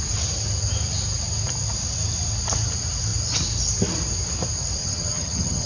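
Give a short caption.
Steady, faint chorus of insects chirring outdoors in two high, even tones, over a low rumble.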